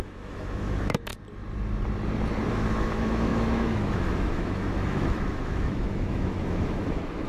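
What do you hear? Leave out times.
Motorcycle engine pulling away under throttle.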